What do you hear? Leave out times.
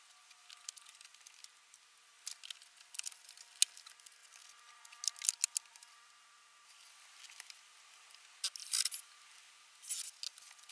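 Strips of heat-treated wooden sauna panelling clicking and knocking against each other as they are handled and fitted into a box frame.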